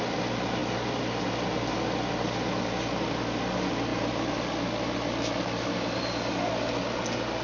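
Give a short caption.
Steady mechanical hum with a low drone under it. A few faint ticks and two brief high squeaks sound over it.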